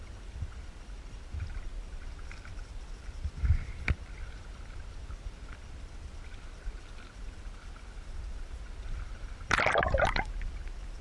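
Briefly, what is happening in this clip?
Sea water lapping and gurgling against a camera held at the waterline, with a few low thumps and one loud, sharp splash-like burst late on.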